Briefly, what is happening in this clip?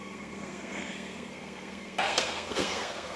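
Motorcycle engine at low speed.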